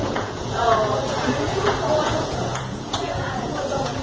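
Indistinct background voices, with short, light, high-pitched clinks, a few a second, over a steady low room hum.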